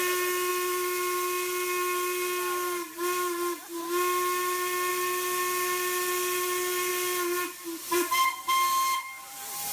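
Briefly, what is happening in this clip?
A steam whistle blowing one steady note in long blasts.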